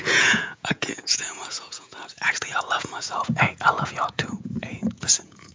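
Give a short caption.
A man's whispers and mouth sounds right up against the microphone: wordless murmurs broken by many small clicks.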